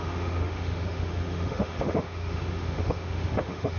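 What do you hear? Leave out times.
Utility vehicle's engine running steadily as it drives along, a low drone heard from on board.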